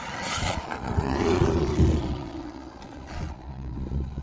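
A Traxxas Maxx RC monster truck with brushless motor on 4S LiPo drives past on wet pavement. Motor whine and tyre noise swell to their loudest about two seconds in, and the whine falls in pitch as the truck goes by and away.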